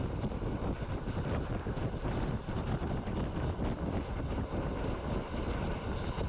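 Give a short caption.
Rhaetian Railway metre-gauge train running at speed: a steady loud rumble and roar of the ride.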